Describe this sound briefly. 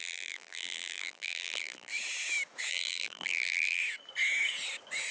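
Caught quarry screaming in distress under a goshawk.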